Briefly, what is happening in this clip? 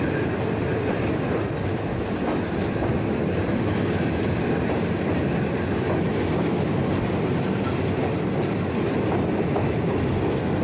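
Diesel-hauled passenger train running steadily, heard from an open carriage window: a continuous rumble of wheels rolling on the rails, led by the General Electric/Caterpillar diesel locomotive A-223.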